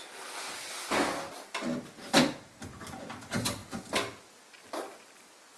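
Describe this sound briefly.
Irregular knocks, bumps and rubbing as a washing machine and its drain hose are handled and shifted in a narrow cupboard.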